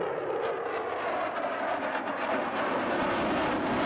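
Eurofighter Typhoon jets flying past, their engines making a steady roar that grows brighter toward the end and then cuts off suddenly.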